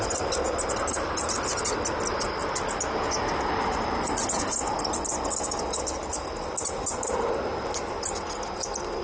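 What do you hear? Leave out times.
A roosting bat colony chittering: dense, irregular, very high-pitched clicks and squeaks over a thin steady high whine.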